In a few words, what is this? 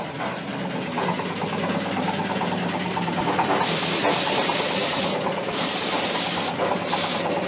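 spray gun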